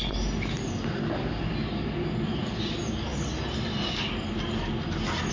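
A parakeet gives one short, sharp call about a third of half a second in, falling in pitch. A few faint chirps follow.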